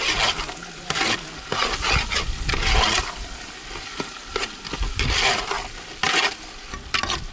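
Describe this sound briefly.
Metal spoon stirring and scraping around a large aluminium pot of food frying on a gas burner, in repeated uneven strokes.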